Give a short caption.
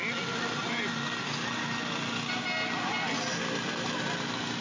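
A fire truck's engine running as it rolls slowly past, under the steady chatter of a roadside crowd.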